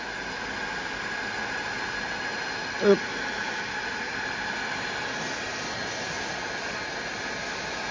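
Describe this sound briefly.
Heat gun running steadily, a constant rush of air with a faint steady whine, blowing hot air onto a thin copper strip.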